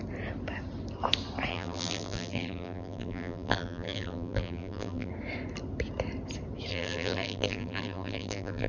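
A woman whispering close to the microphone, with a few sharp clicks among the words, the loudest a little under one and a half seconds in.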